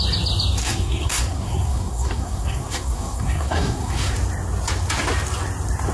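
Outdoor background: a steady low rumble with a few sharp clicks and knocks scattered through, and faint bird chirps.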